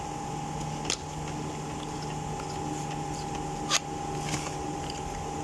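Two sharp clicks of hand tools or parts being handled in a car's engine bay, a small one about a second in and a louder one about four seconds in, over a steady background hum.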